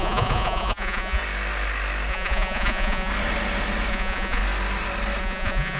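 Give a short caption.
Cordless reciprocating saw running steadily as its blade cuts down between the sections of a cast iron radiator.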